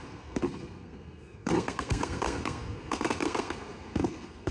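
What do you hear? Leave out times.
Aerial fireworks display.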